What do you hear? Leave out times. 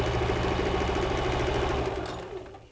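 Usha Janome Fashion Maker electric sewing machine, worked by its foot pedal, sewing a simple straight stitch in two runs.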